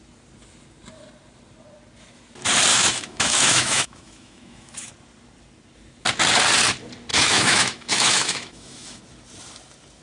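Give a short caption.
Clear polyethylene packaging bags and foam wrap being pulled off wooden speaker cabinets.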